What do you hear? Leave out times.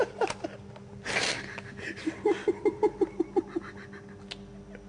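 People giggling and stifling laughter in several short bursts of quick pulsed chuckles, over a steady low hum.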